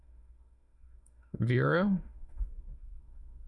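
Light clicks from a computer keyboard and mouse as a new stock ticker is entered into trading software.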